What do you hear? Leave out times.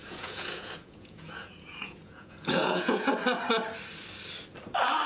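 Men breathing hard, hissing and groaning in pain from the burn of an extremely hot chili chocolate bar.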